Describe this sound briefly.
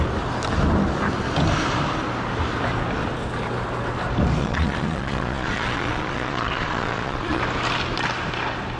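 Ice skate blades gliding and scraping on the rink surface, the hiss swelling and fading with each stride, with a few sharp clicks and a steady low hum underneath.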